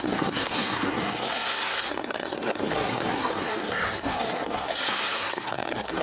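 Fireworks display: aerial shells bursting in a dense run of crackling and popping, with repeated hissing swells as the bursts spread.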